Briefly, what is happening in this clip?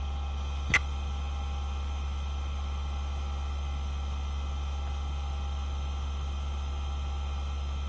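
Hitachi DK228A-65 three-platter 2.5-inch hard drive spinning at idle.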